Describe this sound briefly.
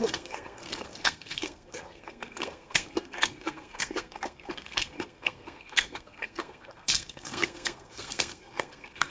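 Close-up eating sounds of two people chewing, with many short irregular clicks and smacks, as they bite into boiled corn on the cob and chew vegetables.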